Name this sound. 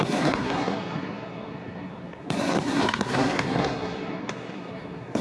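fireworks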